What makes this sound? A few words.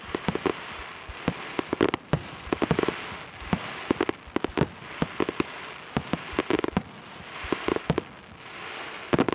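fireworks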